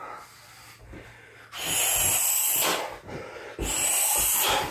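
A man breathing hard near the microphone: two long, noisy breaths, the first about two seconds in and the second a second later.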